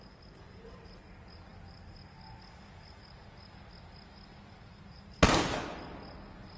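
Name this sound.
gunshot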